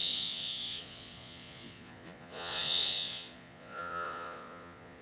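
A long drag on a vape pen: an airy inhale with a thin high whistle for about a second and a half, then a breathy exhale about two and a half seconds in.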